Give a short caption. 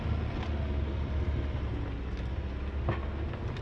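Tracked excavator's diesel engine running steadily while it works brush and logs, with scattered sharp cracks and clanks.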